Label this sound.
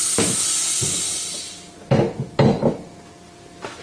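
valve body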